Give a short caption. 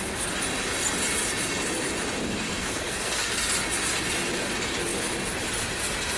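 Hopper cars of a loaded coal train rolling steadily past close by: continuous noise of steel wheels on rail, with a faint thin squeal from the wheels.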